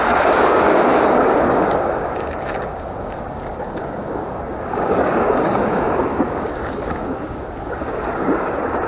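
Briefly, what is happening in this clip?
Small waves washing in on a shelly beach.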